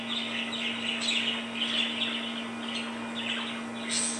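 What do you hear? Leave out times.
Budgerigars chirping and warbling in rapid runs of short chirps.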